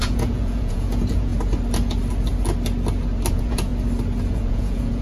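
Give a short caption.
Steady low mechanical hum with a held tone, over which come irregular sharp clicks and squeaks as a hand tool and palms work the rubber gasket of a new bus windshield into place.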